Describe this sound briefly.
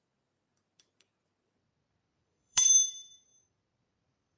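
Scattered metal clinks and rubbing.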